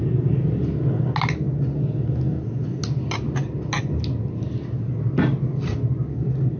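A kitchen utensil clicking and tapping against a clear plastic container as thick, creamy salad dressing is dolloped in, with the loudest taps about a second in and about five seconds in. A steady low hum runs underneath.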